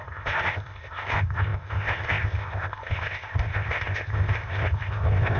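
Wind buffeting the microphone of a GoPro on the nose of a stand-up paddleboard, a steady low rumble, with water rushing and splashing along the board as it rides a breaking wave.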